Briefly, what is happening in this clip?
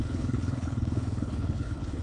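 ATV engine running steadily at a cruising pace, heard from the rider's own seat.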